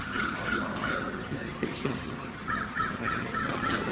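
A bird calling in two quick runs of short repeated harsh notes, about three a second: one run in the first second and five more calls near the end.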